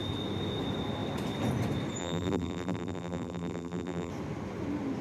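EP2D electric train standing at the platform with a steady low hum from its running equipment, while its doors slide shut. A thin, high, steady warning tone sounds with the closing and stops about three seconds in.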